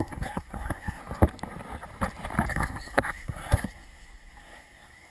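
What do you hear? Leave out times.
Round raft of a river rapids ride bouncing through white-water rapids.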